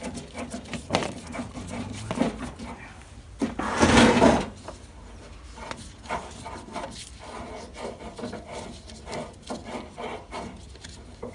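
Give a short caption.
Handling noises of a Coleman camp grill on a wooden picnic table: rubbing, scraping and small clicks as it is shifted and its knobs worked.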